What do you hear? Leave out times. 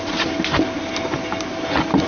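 Handling noise from a camera being adjusted by hand: a few soft knocks and taps, over a faint steady hum.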